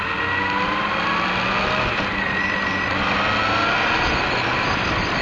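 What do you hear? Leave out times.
Motorcycle engine accelerating as the bike pulls away, its pitch rising in a couple of climbs, with wind and road noise growing louder as it picks up speed.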